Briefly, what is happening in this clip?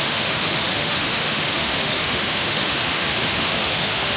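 River floodwater rushing over a stepped weir and churning into white water: a steady, loud rush of falling water.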